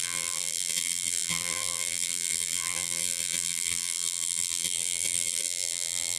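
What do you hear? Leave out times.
Band saw of a manual tissue-roll cutting machine running, its blade slicing through toilet-paper and kitchen-towel logs: a loud steady high hiss with a few steady whining tones.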